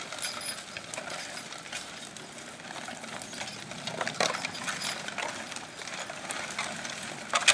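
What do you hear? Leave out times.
Horse-drawn tractor disc harrow working plowed ground: a steady crackling, scraping hiss of soil and clods breaking up under the disc blades, with a few sharp knocks scattered through it.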